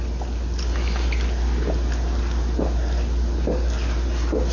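Drinking from a soda cup through a straw, with about four soft swallows roughly a second apart, over a steady low hum.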